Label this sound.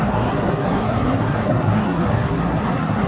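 background noise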